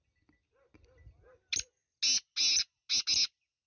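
Male black francolin giving its loud, harsh, grating call: a short note, then four longer rasping notes, all within about two seconds. A few faint low notes come before it.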